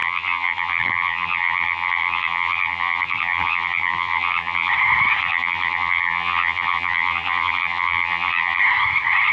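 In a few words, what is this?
frog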